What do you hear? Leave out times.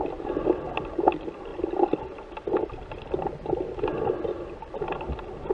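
Muffled underwater ambience picked up by a submerged camera.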